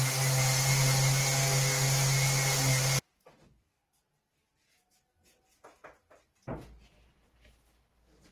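Flex electric orbital sander running steadily with its dust-extraction hose attached, cutting off suddenly about three seconds in. Then light handling clicks and a board knocking against the workbench a little past halfway.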